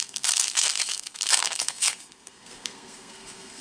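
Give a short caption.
Foil wrapper of a Topps Chrome trading-card pack being torn open and crinkled by hand: a few scattered crackles.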